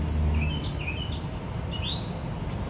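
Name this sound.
bird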